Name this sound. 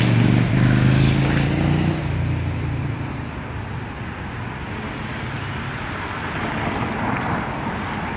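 traffic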